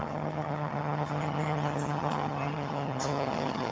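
A woman's voice through a handheld microphone, words indistinct, over a steady low hum that shifts pitch a few times.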